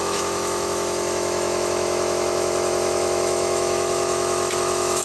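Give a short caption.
Model of the Bavarian S 2/6 locomotive running on a test stand, its driving wheels and valve gear turning.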